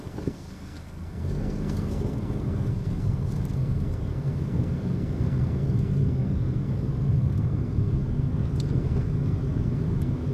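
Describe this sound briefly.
Car engine and road noise heard from inside the cabin while driving up a winding mountain road.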